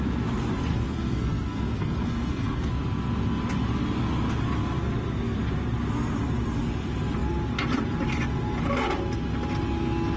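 Case CX80 excavator's diesel engine and hydraulics running steadily, heard from inside the cab. About seven and a half seconds in, a short run of scrapes and knocks as the bucket digs into buried concrete block.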